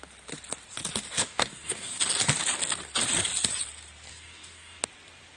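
Close rustling and crackling, a dense run of small clicks and scrapes for about three seconds, then a single sharp click near the end.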